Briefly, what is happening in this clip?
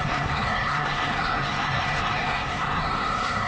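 A steady, dark ambient drone: several held high tones over a low rumble.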